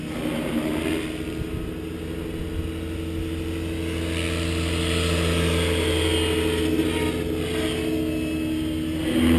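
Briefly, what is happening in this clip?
Electric Align T-Rex 550E radio-controlled helicopter in flight, its motor and rotors whining and buzzing steadily, with pitch and loudness rising and falling as it manoeuvres and passes.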